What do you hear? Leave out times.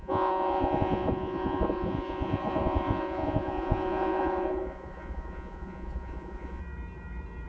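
GE AC44CW locomotive's air horn sounding a multi-note chord, blown for the grade crossing.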